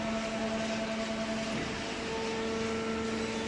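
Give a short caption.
Horizontal hydraulic cardboard baler plant running, with its motor, pump and feed conveyor making a steady whirring noise and a constant hum under it.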